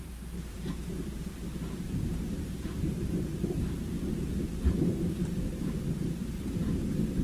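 Thunder rolling: a low rumble that grows louder partway through, surging near the middle and again near the end, with light rain falling.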